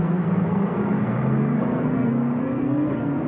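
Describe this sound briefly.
Heavy diesel engines of open-pit mining equipment, a loader and haul trucks, working.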